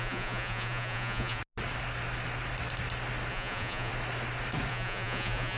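Scattered computer mouse clicks and keyboard key presses, including a quick run of clicks about three seconds in, over a steady low hum. The audio drops out briefly about one and a half seconds in.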